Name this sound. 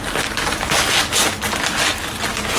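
fabric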